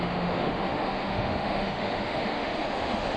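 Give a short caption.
Small sea waves washing in at the shoreline, with wind buffeting the microphone.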